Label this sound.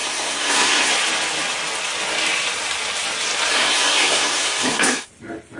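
sizzling food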